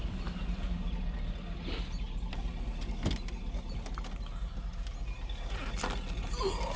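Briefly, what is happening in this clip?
Hummer H2 engine idling steadily.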